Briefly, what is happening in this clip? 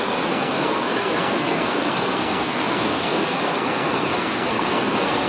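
Mahanadi floodwater rushing over a stone embankment: a steady roar of water.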